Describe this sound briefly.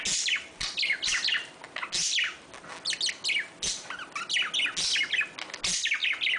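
A pair of budgerigars chattering during mating.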